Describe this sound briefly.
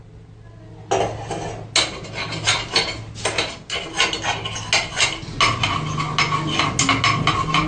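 Metal spoon clinking against the metal cups of an appe (paniyaram) pan as oil is spooned into each cup.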